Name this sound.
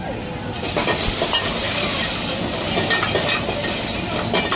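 wok frying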